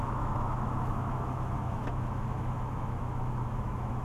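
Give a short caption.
2006 Mustang GT's 4.6-litre V8 heard from inside the cabin through a catless Pypes off-road X-pipe and Magnaflow axle-back mufflers.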